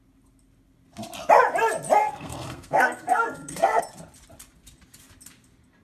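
Beagle barking: a run of about five loud barks from about a second in to about four seconds in, then quiet.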